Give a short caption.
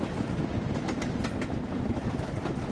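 Class 37 locomotive 37109's English Electric V12 diesel engine working hard at the head of the train, heard from the coach behind: a steady loud thrash. Wheels click irregularly over the rail joints.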